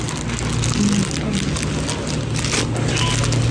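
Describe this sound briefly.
Supermarket background noise: a steady low hum with scattered clicks and rattles from the shopping trolley and its contents being handled.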